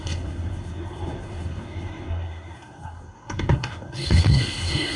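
Small clicks of the plastic sensor case being handled and a screwdriver bit being set into a screw hole. About four seconds in, a small electric screwdriver starts driving a screw into the case and runs with a steady whine.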